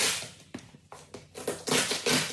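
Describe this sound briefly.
XPEL Tracwrap, a temporary clear protective film, being peeled off a car's painted front bumper and bunched by hand: dense crackling and crinkling of the plastic film.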